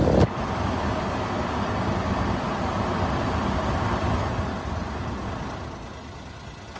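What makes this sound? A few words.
truck engine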